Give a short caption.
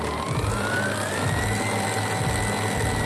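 Electric stand mixer running, its flat beater churning crumbly butter-and-flour dough in a steel bowl.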